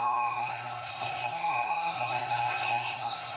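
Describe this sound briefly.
Electric hair clippers buzzing steadily as they shave the back of a head, with a hiss that comes and goes on each pass through the hair.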